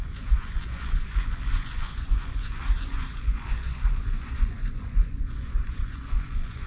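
Wind buffeting the microphone outdoors: an uneven, gusting low rumble with a steady hiss above it.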